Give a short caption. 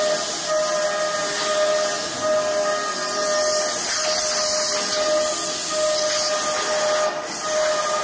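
CNC router spindle cutting wood with a steady high whine, under a loud hiss of compressed air from an air nozzle blowing chips off the workpiece.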